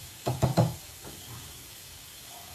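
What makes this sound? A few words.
whisk and spoon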